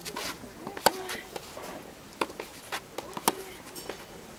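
Tennis balls struck by rackets during a baseline rally: a sharp crack of a racket hitting the ball about a second in, then four more knocks of hits and bounces spaced about half a second to a second apart.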